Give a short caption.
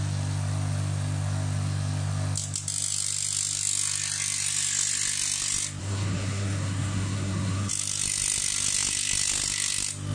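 Bench grinder running with a steady motor hum while a metal tube is pressed against its spinning disc and cut.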